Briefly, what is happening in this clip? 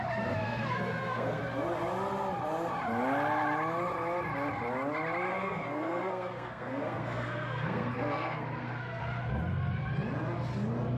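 BMW M3 drift car's engine revving hard up and down again and again.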